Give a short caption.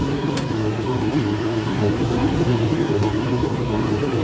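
GH960 laser cutting machine running: a steady, unchanging mechanical drone with a faint hum.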